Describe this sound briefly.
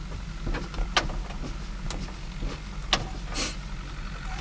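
Irregular sharp clicks and knocks over a steady low rumble while the propeller of the Jodel DR1050 is turned by hand with the magnetos off, ahead of a hand-prop start.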